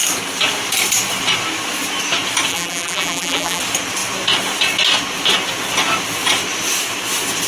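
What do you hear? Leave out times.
Scattered light knocks and taps against the inside of a microwave oven while it is wiped with a cloth.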